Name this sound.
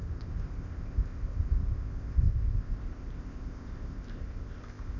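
wind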